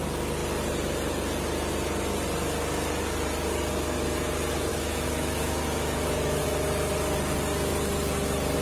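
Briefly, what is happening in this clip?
Diesel engine of a portable band sawmill running steadily while the band blade cuts through a squared log, its mid-pitched tones wavering as the blade takes load.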